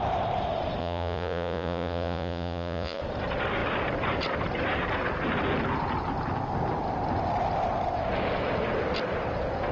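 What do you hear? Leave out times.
Storm soundscape: wind howling in gusts that jump up in pitch and slowly fall away, over a steady heavy rumble, with sharp cracks coming in pairs now and then.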